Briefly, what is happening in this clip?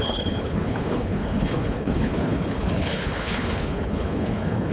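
Empty autorack freight cars rolling past at street level: a steady low rumble of steel wheels on rail.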